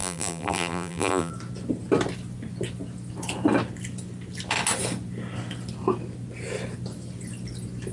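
Metal chopsticks and a spoon clicking and tapping against ceramic bowls and plates during a meal, with some chewing. The clicks are scattered and light, the loudest about four and a half seconds in, over a faint low steady hum.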